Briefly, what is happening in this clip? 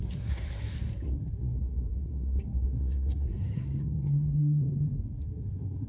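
Steady low rumble of a car cabin with the engine idling, with small clicks and rustles from handling and sipping an iced coffee in a plastic cup with a straw.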